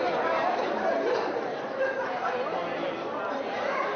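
Congregation chatting as people greet one another: many voices talking at once in a large church sanctuary, a steady hubbub with no single voice standing out.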